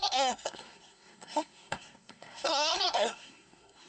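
Baby laughing in two bursts, one right at the start and another about two and a half seconds in, with a brief click between them.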